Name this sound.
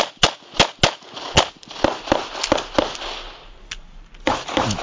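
pistol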